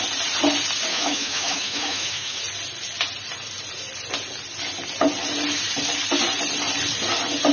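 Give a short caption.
Shallots, dried red chillies, garlic and urad dal being stir-roasted in a kadai, a spatula scraping and turning them over a steady sizzle.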